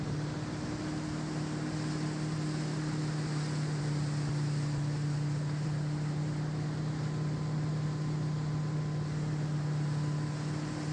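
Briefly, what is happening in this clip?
Correct Craft towboat's inboard engine running at a steady towing speed, a constant hum, with the wake's water rushing and wind buffeting the microphone.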